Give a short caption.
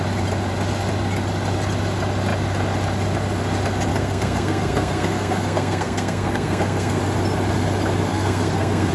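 Komatsu D85EX crawler dozer's diesel engine running steadily under load as it pushes earth and rock.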